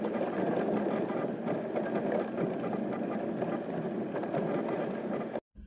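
Subaru Outback creeping down a steep dirt track: a steady rumble of tyres on the rough surface with scattered small crackles, cutting off suddenly near the end.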